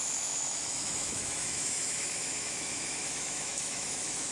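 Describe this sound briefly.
Fire truck's engine running steadily.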